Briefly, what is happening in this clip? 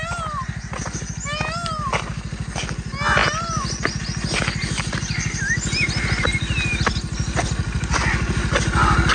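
A motorcycle engine running steadily.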